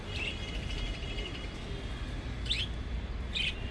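Budgie warbling for about a second and a half, then giving two short chirps later on, over a steady low rumble.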